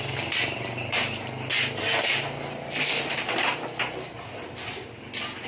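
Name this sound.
knocks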